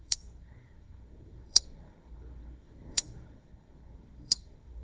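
Single-channel 5 V relay module clicking four times, evenly about one and a half seconds apart, as its relay switches on and off in turn.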